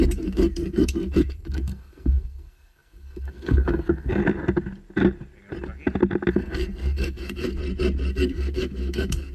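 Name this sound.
hand saw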